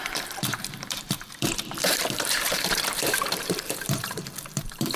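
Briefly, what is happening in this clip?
Water dripping.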